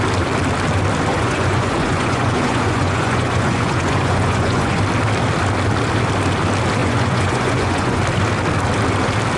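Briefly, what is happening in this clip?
Water showering down from an overhead artificial-rain rig: a steady, even rush like heavy rain falling onto the ground.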